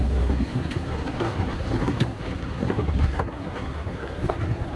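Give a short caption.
Heavy diesel engine of earthmoving machinery running loudly.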